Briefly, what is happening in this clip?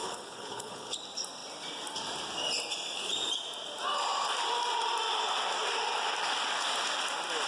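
Table tennis ball clicking off the paddles and the table during a doubles rally, with people talking in the background.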